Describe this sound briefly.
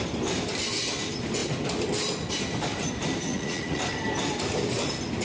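LIRR electric multiple-unit train rolling along the platform, its wheels clicking rapidly over rail joints and switches with a faint steady squeal.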